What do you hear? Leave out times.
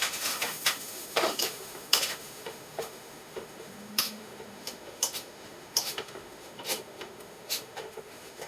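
A fork clinking and scraping against a metal baking tray as roasted chicken drumsticks are turned over.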